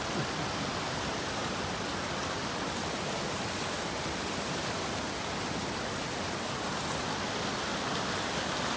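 Whitewater rapids of a fast glacial mountain creek rushing steadily over rocks, an even, unbroken rush of water.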